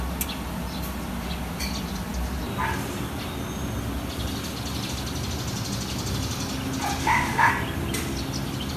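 Steady low background rumble of ambient outdoor noise, with brief distant animal calls: a short one about two and a half seconds in and a few more around seven and a half seconds in.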